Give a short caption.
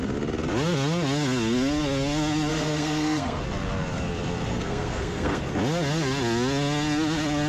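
Yamaha YZ250 two-stroke single-cylinder motocross bike being ridden hard, its engine revving up and falling back again and again as the throttle is worked.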